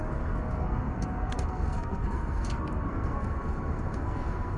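Steady low outdoor rumble with a few light clicks from the rod and fish being handled.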